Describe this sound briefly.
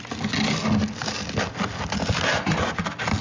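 A cardboard shipping box being handled: rustling and scraping of the cardboard.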